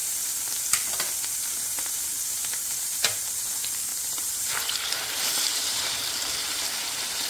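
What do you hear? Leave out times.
Butter and olive oil sizzling steadily in a hot cast-iron skillet.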